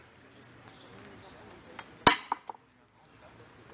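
Metal palets thrown onto a wooden palet board. A sharp clack comes about two seconds in, followed by a couple of quick smaller knocks as the disc settles. A faint background haze sits between throws.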